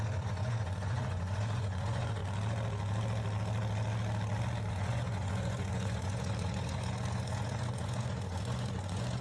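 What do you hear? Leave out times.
Supercharged alcohol-burning engine of a Fiat-bodied drag-racing altered running at a loud, steady idle.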